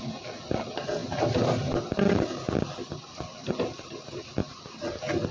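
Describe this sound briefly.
Wooden ladle stirring cooked dal, spinach and water in a clay pot.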